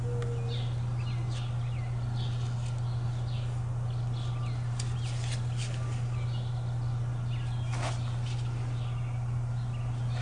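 Birds chirping now and then over a steady low hum, with a few faint clicks.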